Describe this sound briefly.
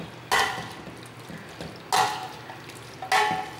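Perforated metal spoon stirring mutton pieces in a stainless steel pan.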